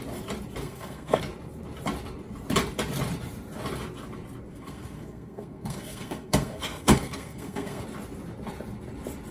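A spoon stirs and folds thick cauliflower fufu dough in a stainless steel saucepan, giving soft, irregular knocks and scrapes against the pot. The loudest knock comes about six and a half seconds in.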